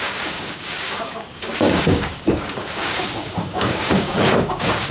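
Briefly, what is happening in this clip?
Chickens clucking as they come in through a coop's small pop-hole door, with a few sharp wooden knocks.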